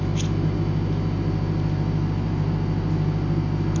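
Steady low electrical hum with a faint hiss, broken by one brief faint scratch about half a second in.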